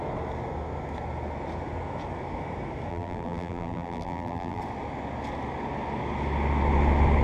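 Outdoor central air conditioner condensing units running: a steady rush of condenser fan air over a low electrical hum from the compressors. The low hum grows markedly louder about six seconds in.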